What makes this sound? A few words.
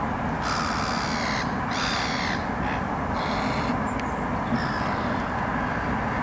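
bird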